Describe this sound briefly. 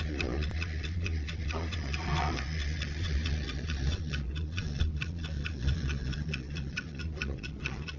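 1930s German J. Oswald French bulldog clock's mechanical movement ticking in rapid, even beats: the clock is running.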